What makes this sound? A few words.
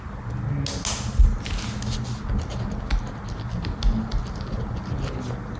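clicks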